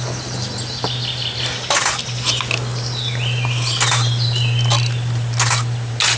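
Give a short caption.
Repeated sharp clicks in short clusters, over faint birdsong and a steady low hum.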